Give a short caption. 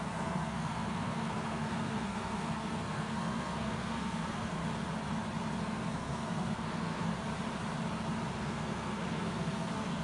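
Orchard atomizer sprayer running with a steady mechanical drone.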